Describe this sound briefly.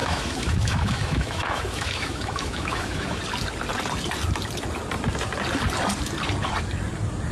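River water splashing and trickling as an Asian elephant moves its trunk in shallow water, in scattered small splashes and drips.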